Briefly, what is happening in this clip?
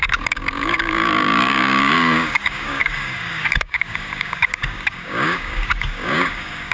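Honda CRF250R's single-cylinder four-stroke engine being ridden hard on a motocross track, its pitch rising and falling over and over as the rider revs through the gears. Short sharp knocks come throughout as the bike hits bumps.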